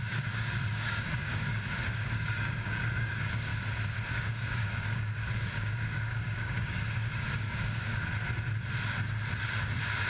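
Snowmobile engine running steadily at speed, heard from on board the sled as one even drone.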